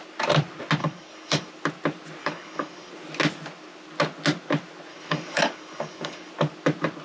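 Screwdriver turning the Phillips screws out of an RV air conditioner's plastic ceiling assembly: a string of short, irregular clicks and ticks.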